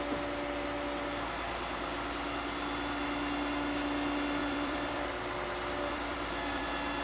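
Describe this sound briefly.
Log truck's engine running steadily with a steady whine, driving the knuckleboom loader's hydraulics.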